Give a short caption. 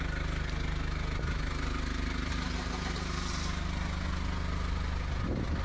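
Mazda Bongo Friendee's diesel engine idling steadily.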